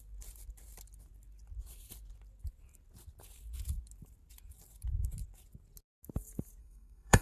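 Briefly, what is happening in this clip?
Hand food preparation: irregular light cutting and handling sounds.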